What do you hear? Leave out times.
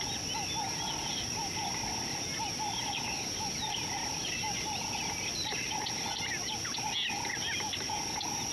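Wild birds chirping and calling in short, scattered notes over a steady high-pitched drone.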